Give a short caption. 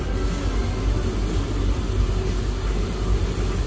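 Beko front-loading washing machine running on a Cottons 90 cycle, a steady low rumble and hum.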